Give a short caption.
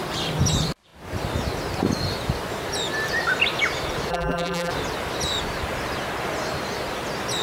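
Small birds chirping over a steady outdoor hiss, with a few light knocks.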